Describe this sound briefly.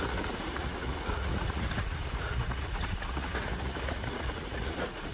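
Wind buffeting a mountain bike camera's microphone while riding, over a steady rumble of knobby tyres rolling on a dirt and gravel trail, with a few brief knocks from the bike over bumps.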